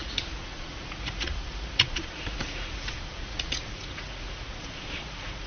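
Scattered sharp clicks of a computer keyboard and mouse in use, irregular and a second or so apart, over a steady low hum.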